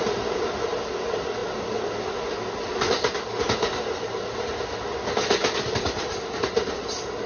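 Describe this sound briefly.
Kawasaki R211A subway car with Alstom IGBT-VVVF propulsion running through a tunnel at steady speed, with a steady hum throughout.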